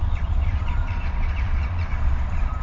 Oxford rush hour, heard from a distant position, in Oxford University Park, amplified.
(Sony D50, Primo EM172)
14 March 2014, ~18:00